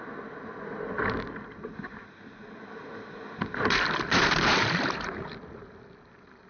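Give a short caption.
Ocean surf and water washing against the bow of a river board as it pushes out through breaking waves.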